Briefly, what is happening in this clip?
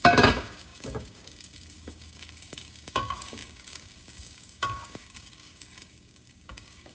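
Panko-crusted chicken cutlets frying in a nonstick skillet with a steady low sizzle, while metal tongs turn them, knocking and clinking against the pan several times.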